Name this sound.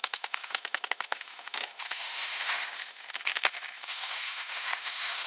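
concrete bag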